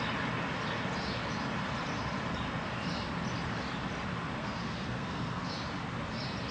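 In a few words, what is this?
city ambience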